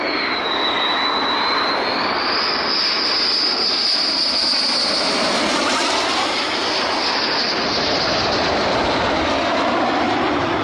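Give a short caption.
Jet engines of US Air Force F-15E Strike Eagle fighters flying by low. The noise builds steadily.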